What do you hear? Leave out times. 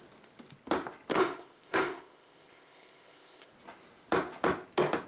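Small hammer tapping the leg and stretcher joints of a wooden chair: a series of sharp knocks in quick bunches.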